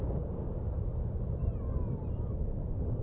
Beach at overcombe in summer 2009
in summer 2009 on beach at overcombe corner. rumble of sea and pebbles. Family talking in distance.
England, United Kingdom